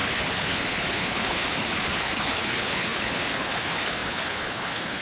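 Steady rain falling, an even hiss that grows slightly quieter near the end.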